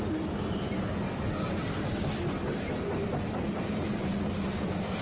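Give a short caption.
Freight train of trash container cars rolling past close by: steady rumble of steel wheels on rail.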